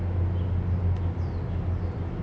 Zhiben Station, Taitung City - Next to the station
Next to the station, Birdsong, Traffic Sound, The weather is very hot
Zoom H2n MS +XY
Taitung County, Taiwan, 4 September, ~17:00